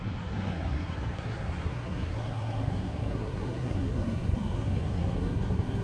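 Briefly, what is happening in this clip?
Steady low rumble of a motorcycle ride with wind buffeting, heard muffled through the camera's built-in microphone.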